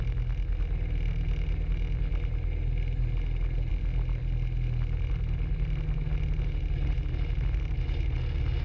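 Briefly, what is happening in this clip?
Rotax 582 two-stroke twin engine of a Skyranger ultralight running steadily on the ground, the propeller turning.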